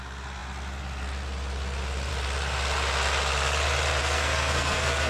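Diesel tractor engine running, a steady low drone that grows louder over the first three seconds and then holds.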